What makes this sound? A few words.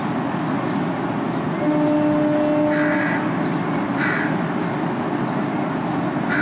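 crow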